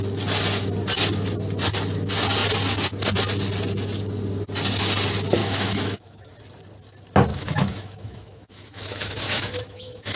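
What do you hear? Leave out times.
Plastic cling film crinkling and rustling as it is handled over a stainless steel bowl of kebab mince, in irregular bursts.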